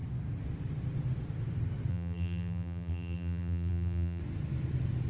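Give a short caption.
Wind buffeting the phone's microphone: a steady low rumble that swells and eases.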